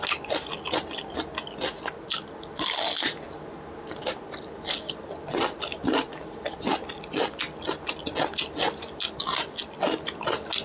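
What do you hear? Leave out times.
Close-miked chewing and crunching of a mouthful of rice with raw cucumber: an irregular run of sharp crunches and wet mouth clicks.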